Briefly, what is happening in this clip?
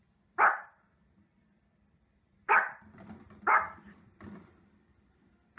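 A small fluffy Pomeranian barking.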